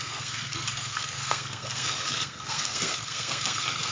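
Tamarind leaves and lemongrass rustling and crunching in a run of quick crackles as hands stuff and press them into a pig's belly cavity.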